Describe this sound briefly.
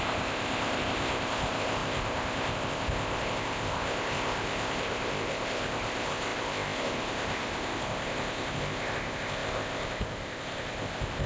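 Vernal Fall, a large waterfall, pouring onto rocks.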